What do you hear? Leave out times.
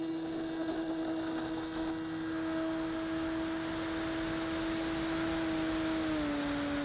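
Skyhunter RC plane's electric motor and pusher propeller running under power, heard from the onboard camera as a loud, steady whine over a rush of air.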